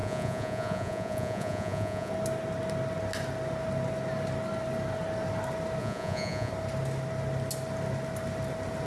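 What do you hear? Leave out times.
Two-roll rubber mill running under load as silicone compound is worked between its steel rolls: a steady low hum with a constant whine above it, and a few scattered sharp clicks.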